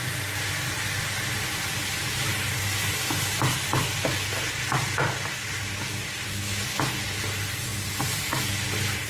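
Minced meat sizzling in a frying pan while a plastic spoon stirs it, with a steady hiss. The spoon knocks against the pan several times from about three and a half seconds in.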